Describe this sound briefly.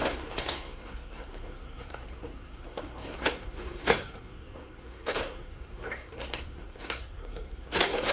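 Hands placing and pressing small metal weld studs into a soft filler skim coat on a cardboard backing covered in plastic sheeting: scattered light clicks, taps and crinkly rustles, coming irregularly throughout.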